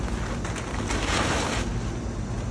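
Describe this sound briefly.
Brown kraft packing paper rustling and crinkling as it is pulled out of a cardboard shipping box, in three bursts.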